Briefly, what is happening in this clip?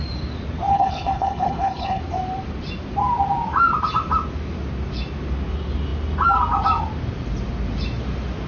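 Zebra dove (perkutut) singing.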